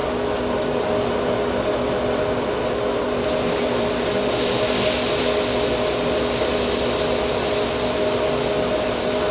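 A steady mechanical hum from a fan or appliance, with a few steady tones in it. A brief soft hiss rises and fades about four and a half seconds in.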